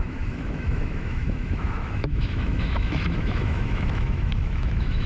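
Wind buffeting the microphone as a loud, steady low rumble, with a few sharp clicks, the strongest a little over two seconds in.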